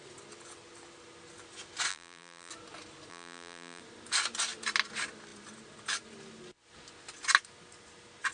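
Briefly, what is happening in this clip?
Scattered light clicks, taps and clinks from hands working on an empty metal paint can, fitting a wooden block inside and setting the tin lid on. They come in short clusters.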